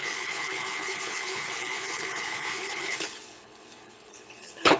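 KitchenAid tilt-head stand mixer running with its flat paddle beating butter, sugar and eggs, a steady whir with a high whine, switched off about three seconds in. A sharp knock follows near the end.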